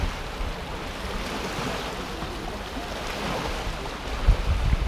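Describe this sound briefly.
Small sea waves lapping and washing onto a sandy, stony shore, with wind buffeting the microphone in uneven low rumbles.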